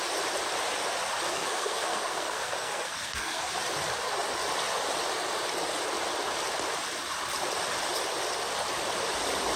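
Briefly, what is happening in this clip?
The Lower Deschutes River rushing, a steady, even hiss of moving water.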